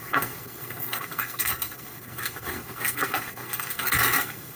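White plastic pouch rustling and crinkling as it is handled and opened, with light scratches and small clicks. The loudest crinkles come about four seconds in and again near the end.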